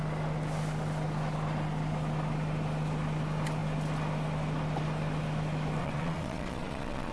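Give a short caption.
Scania OmniLink CL94UB city bus heard from inside the passenger cabin while driving: a steady engine drone over road noise, its pitch stepping down and back up a few times as the bus changes speed.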